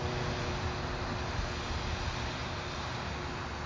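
Four-wheel tram rolling slowly along the track toward the listener, a steady low rumble from its wheels and running gear.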